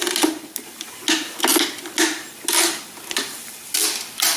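Hamann Delta mechanical calculator being worked by hand at its carriage, giving about ten sharp metallic clacks roughly every half second, each with a brief ring.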